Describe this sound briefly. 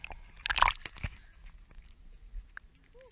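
Sea water sloshing and splashing around a camera dipped below the surface beside a small boat.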